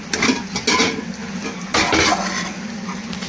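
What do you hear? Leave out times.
Slotted spatula scraping and knocking against a kadai as macaroni is stirred.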